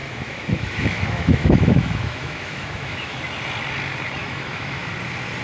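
Multirotor agricultural spraying drone's rotors humming steadily at a distance. A few loud, low thumps come between about a half and one and a half seconds in.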